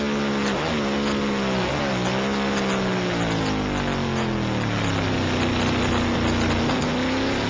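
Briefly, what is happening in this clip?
Racing motorcycle engine heard from a camera mounted on the bike, revving up and dropping back over and over as the rider shifts gears and brakes for corners.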